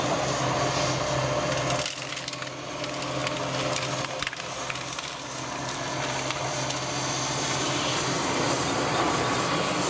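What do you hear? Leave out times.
Caterpillar 330F excavator's diesel engine running steadily under hydraulic load while its grapple tears out a thuja hedge, with wood cracking and splintering throughout.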